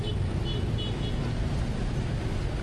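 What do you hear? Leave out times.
Steady road and traffic noise from riding a motorbike in dense motorbike traffic, with a strong low rumble.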